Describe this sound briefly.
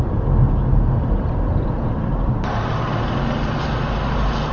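Car driving, heard from inside the cabin: steady low road and engine rumble.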